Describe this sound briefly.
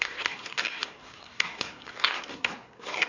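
Plastic and paper packing wrap crinkling and rustling as it is handled on a stainless steel table top, with irregular small clicks and taps.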